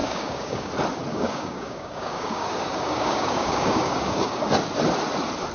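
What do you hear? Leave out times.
Waves washing and splashing along the shore.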